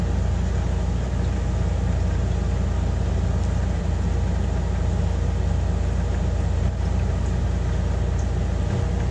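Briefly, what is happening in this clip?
Steady low mechanical hum, like a motor running.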